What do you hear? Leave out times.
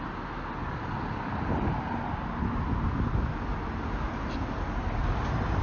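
Road traffic on a busy city street.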